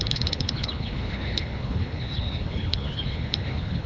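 Fishing reel clicking fast during the first second while a hooked musky is fought, then a few single clicks. Faint bird chirps over a low rumble in the middle.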